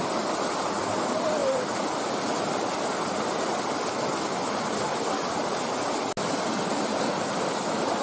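Steady rush of white water from a jungle stream tumbling over rocks into a pool, with a momentary break about six seconds in.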